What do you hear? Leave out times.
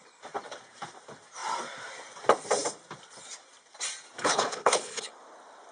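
A door's lever handle turned and the door opened, giving a few sharp clicks and knocks.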